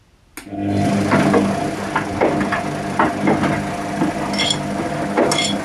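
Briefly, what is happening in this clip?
Luxor WM 1042 front-loading washing machine in a rinse.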